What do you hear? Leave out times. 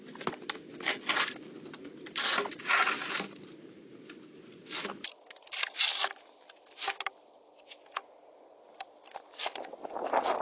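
Hand work in a stony soil trench: many short scrapes and clicks of digging and clearing earth, with louder rustling and knocking stretches as large corrugated plastic drainage pipe is carried and set into the ditch.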